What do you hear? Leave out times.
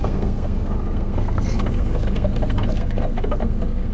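Hydrospray Rainmaker car wash applying triple foam, heard from inside the car: a steady low machine hum with faint scattered ticks and patter on the glass.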